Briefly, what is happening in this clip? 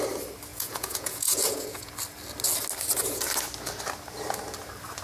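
Light handling noise: scattered clicks and rustles from a tablet in its plastic sleeve being handled, with a few faint, soft low hums in between.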